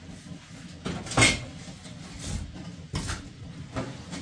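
Clinks and knocks of a metal tea kettle and small tea glasses while tea is poured at a stove: a few sharp knocks a couple of seconds apart, the loudest about a second in with a short ring.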